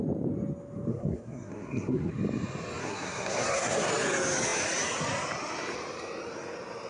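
Electric ducted fan of a Freewing F9F-8 Cougar 80mm RC jet whining in a fly-by overhead, building to loudest about four seconds in, then fading as the pitch drops. Wind gusts on the microphone in the first couple of seconds.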